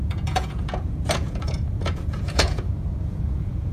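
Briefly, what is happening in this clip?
Scattered clicks and knocks of the yellow plastic dipstick cap being twisted and pulled from a John Deere lawn tractor's engine, over a low steady hum.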